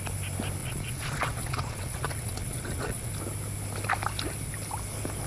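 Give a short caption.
Short animal calls over a steady high drone and a low hum.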